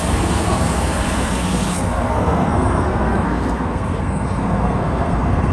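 Street traffic: passing cars making steady engine and tyre noise.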